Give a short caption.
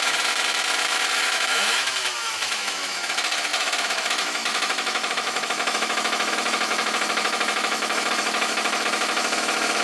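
Small two-stroke pocket-bike engine on a cold start with the choke on.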